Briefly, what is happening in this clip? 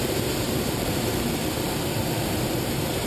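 Steady, loud rush of air streaming past a glider's canopy and cockpit as it descends on final approach to land.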